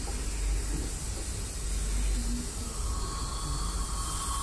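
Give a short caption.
Dental ultrasonic scaler and suction hissing with water spray while tartar is cleaned off the teeth, the hiss swelling now and then.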